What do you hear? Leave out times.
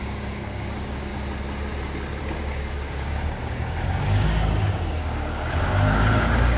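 Crown school bus engine idling steadily.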